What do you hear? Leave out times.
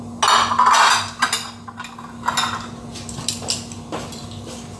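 Dishes and cutlery clinking and clattering as they are handled at a kitchen sink: irregular knocks and clinks, over a faint steady hum.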